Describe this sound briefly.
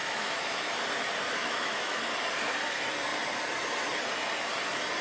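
Hot air gun running with a steady rush of air.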